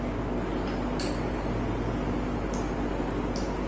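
A few faint clinks of a metal spoon against a small bowl during tasting, over a steady low hum.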